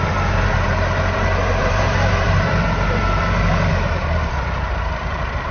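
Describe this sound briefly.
Tractor diesel engine running steadily.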